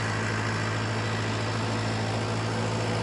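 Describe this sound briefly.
Farm tractor's engine running at a steady, even speed while pulling a plough, a constant low note with no change in pitch.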